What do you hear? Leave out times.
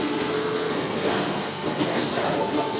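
Subway car running, heard from inside the car: a steady rumble and rush of noise.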